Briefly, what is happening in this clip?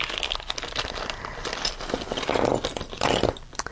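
Small plastic parts bags crinkling and rustling as they are handled and opened.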